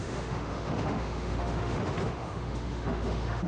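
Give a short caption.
MTR East Rail line train running along the track, heard from inside the carriage: steady running noise and low hum, with scattered clicks from the wheels over the rails.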